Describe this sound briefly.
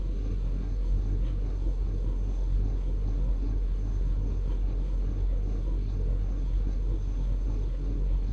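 Fishing trawler's inboard diesel engine running steadily: an even, low drone with no change in speed.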